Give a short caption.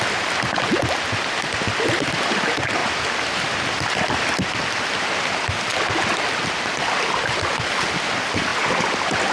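Rubber boots wading through shallow, muddy floodwater: irregular splashes and sloshes over a steady watery hiss.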